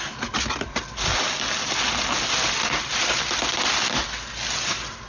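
Plastic packing material crinkling and crackling as it is handled and pulled out of a cardboard box, with two sharp, louder crackles about three and four seconds in.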